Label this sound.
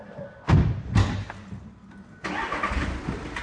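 car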